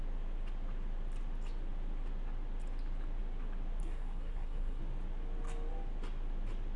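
A steady low hum under faint, scattered small clicks and wet smacks of someone eating noodles.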